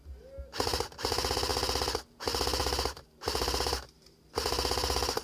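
Airsoft electric rifle (AEG) firing on full auto in four rapid bursts, the first the longest, each cut off sharply.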